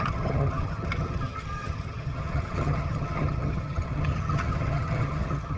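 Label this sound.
wind noise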